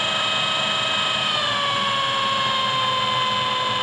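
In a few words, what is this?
electric motor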